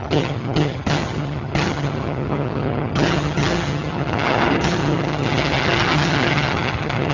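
Aerial firework shells bursting in a rapid series of sharp booms, about eight in the first half. These give way to stretches of dense crackling noise around the middle and again near the end.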